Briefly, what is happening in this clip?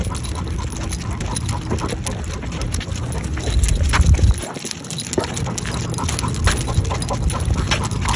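Two leashed basset hounds walking on a concrete sidewalk, panting.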